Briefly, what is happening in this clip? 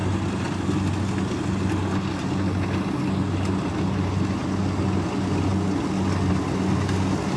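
Kubota DC60 combine harvester running steadily under load while cutting and threshing rice, its Kubota V2403 four-cylinder diesel giving a constant drone.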